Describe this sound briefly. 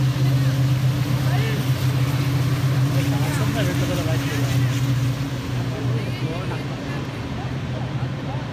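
Steady low engine drone under the distant shouts and chatter of players and onlookers.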